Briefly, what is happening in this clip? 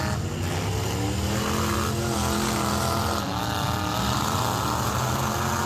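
Several full-size pickup truck engines revving hard during a demolition derby, their pitch rising and falling over and over as the trucks accelerate and ram one another.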